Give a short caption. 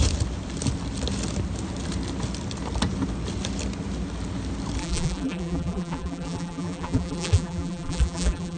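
Chinchillas moving, nibbling and grooming in their cage: scattered light clicks, scratches and short rustles at irregular intervals.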